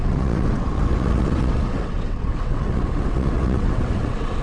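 Motorcycle riding along at a steady speed: wind buffeting the microphone over the engine's steady hum.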